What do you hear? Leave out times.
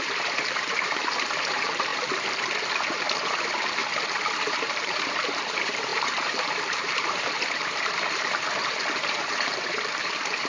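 Water running down a small natural waterfall, a steady, even rush with little low rumble.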